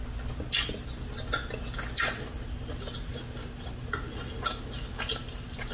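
A person chewing food close to the microphone: scattered wet mouth clicks and smacks, the two loudest about three quarters of a second and two seconds in.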